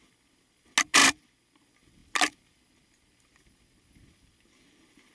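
Loud knocks on a mountain-bike-mounted camera as it jolts, two close together about half a second in and one more about two seconds in, over a faint low rumble.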